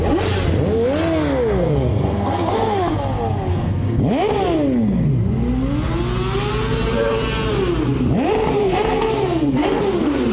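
Motorcycle engine revving up and falling back repeatedly as it rides through town, about five quick rises and drops in revs, over a steady rush of wind and road noise.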